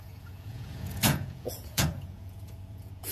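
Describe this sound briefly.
Pickup truck engine running under load as a stuck truck is pulled with a tow strap through mud.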